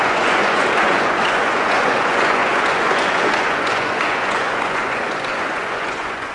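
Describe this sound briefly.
Concert audience applauding after a piano performance.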